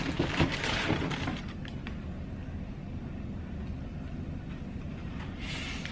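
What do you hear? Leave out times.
Cardboard shoebox being opened and tissue paper rustling as a sneaker is lifted out.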